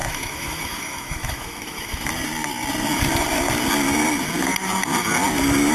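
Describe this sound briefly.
Vintage motocross bike's engine, heard from on board, revving up and dropping off again and again as it is ridden hard round a dirt track.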